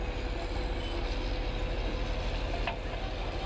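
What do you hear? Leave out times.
Heavy machinery engines running low and steady: a yellow loader and an orange tipper truck.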